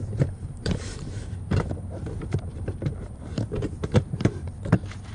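A run of irregular light clicks and knocks, several a second, over a steady low hum.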